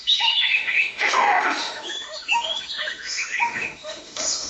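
Many short chirping and whistling animal calls in quick succession, with a brief, harsher call about one and a half seconds in.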